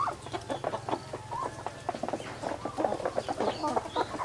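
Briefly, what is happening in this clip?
A flock of chickens clucking continuously as they forage, with many short calls overlapping.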